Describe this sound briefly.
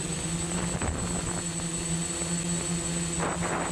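An octocopter's eight brushless motors spinning 10-inch propellers in flight, heard from the camera on board: a steady droning hum with a thin high whine and a rushing hiss.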